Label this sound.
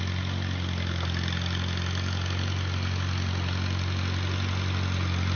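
tractor engine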